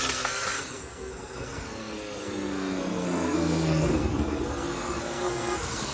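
BMW E36 coupe accelerating hard past at close range, its engine note climbing in pitch and loudest as it goes by about three and a half seconds in, then easing away.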